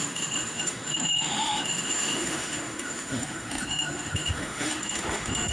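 Goats on a farm, with a short faint bleat about one and a half seconds in, over a steady high-pitched ringing background and a few low thuds near the end.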